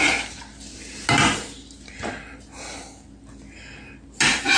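Slotted metal serving spoon scraping and knocking against a stainless steel frying pan and a ceramic plate while pasta is scooped and served. Three short clatters: at the start, about one and a half seconds in, and near the end.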